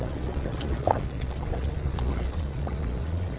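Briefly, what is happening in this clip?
A ladle scooping stew from a metal pot and pouring it onto a plate, with a wet pouring sound and a few sharp clinks of the ladle against the pot, over a steady low rumble.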